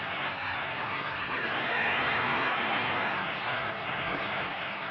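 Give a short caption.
Crowd noise from a large boxing audience.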